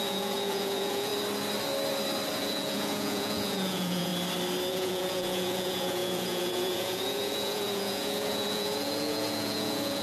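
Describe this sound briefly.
Prolux X8 Elite backpack vacuum cleaner running continuously with its EBK360 power nozzle on carpet.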